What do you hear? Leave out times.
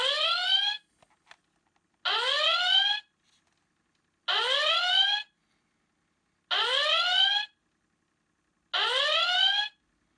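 ThinkGeek Star Trek Enterprise intercom door chime playing the original-series red alert klaxon through its small speaker, set off by its motion sensor.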